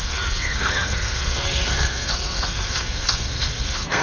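Outdoor ambience: a few short bird chirps in the first couple of seconds over a low, steady rumble and a steady high-pitched whine.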